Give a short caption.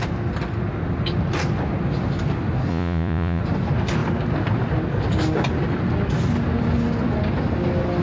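Automatic car wash heard from inside the car: a steady rumble of water spray and cloth brush strips washing over the glass and body. Sharp knocks and slaps come through it as the brushes strike the car.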